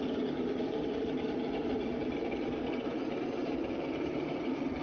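Electric motor and geared drivetrain of a Traxxas TRX-6 6x6 RC crawler whirring steadily as it crawls slowly over rock and onto a wooden plank bridge.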